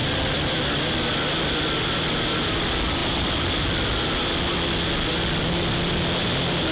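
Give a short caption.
A drone's electric motors and propellers running steadily and loud, close to the drone's own camera microphone: a high whine over a rushing noise, with lower tones that waver slightly in pitch as the thrust changes.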